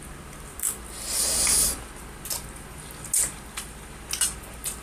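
Close-up eating sounds from a clip-on microphone: a hissing slurp of spicy instant noodles lasting most of a second about a second in, then a few sharp mouth clicks and smacks while chewing, the loudest just past three seconds in.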